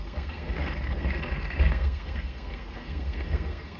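Wind buffeting an exposed camera microphone: an uneven low rumble that swells and drops with the gusts.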